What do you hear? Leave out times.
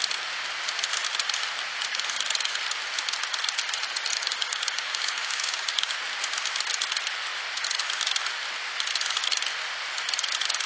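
Long HO-scale model freight train of boxcars rolling past on the track: a steady, dense rumble and rapid clicking of the cars' wheels over the rails.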